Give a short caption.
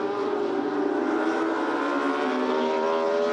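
Superbike racing motorcycle engines at high revs, pitch climbing as they accelerate through the gears and dropping on each shift and under braking. The sound changes abruptly a few times.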